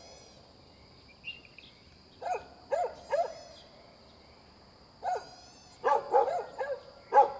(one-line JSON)
{"title": "水上, 桃米里埔里鎮 - Dogs barking and birds sound", "date": "2016-04-21 06:07:00", "description": "Dogs barking and birds sound\nZoom H2n MS+XY", "latitude": "23.94", "longitude": "120.92", "altitude": "564", "timezone": "Asia/Taipei"}